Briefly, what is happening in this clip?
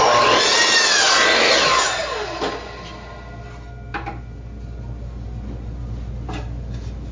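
Power miter saw cutting through a wooden board.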